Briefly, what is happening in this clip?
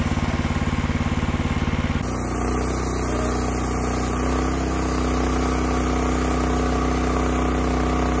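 Gas engine of a portable band sawmill running steadily as the band blade saws through a log.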